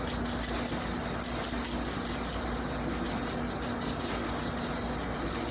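Paintbrush dabbing and brushing paint over crinkled tissue paper on a stainless steel tumbler: faint, quick, scratchy strokes, several a second. A faint steady hum lies underneath.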